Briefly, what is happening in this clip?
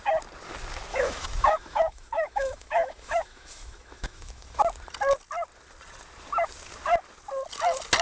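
Beagles giving tongue on a rabbit's scent.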